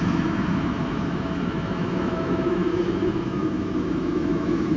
Filling station, Berwick-upon-Tweed, UK - A1 road noise by Lindisfarne filling station, Northumberland
Recorded on hand-held Tascam DR-05 from lay-by next to A1 road, sat in car with door open. Includes a few incident sounds from handling of the recording device.